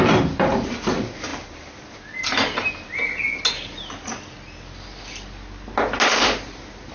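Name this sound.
metal filing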